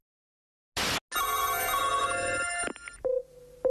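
A telephone bell ringing for about a second and a half, after a short burst of noise. Near the end a brief beep and then a steady single-pitch telephone line tone as the next call is placed.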